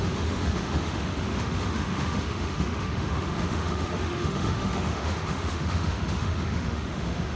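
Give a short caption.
Tank cars of a freight oil train rolling past close by: a steady rumble, with the wheels clacking over the diamond crossing and a few sharper bangs. A faint wheel squeal comes and goes.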